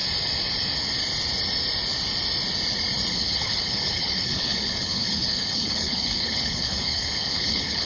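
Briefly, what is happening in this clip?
Steady hiss from a night-vision trail camera's microphone.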